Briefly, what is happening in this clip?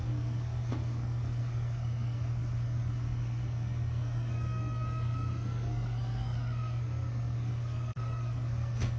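Steady low drone of heavy machinery.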